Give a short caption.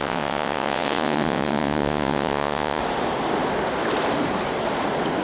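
Steady rush of small surf waves washing in shallow water.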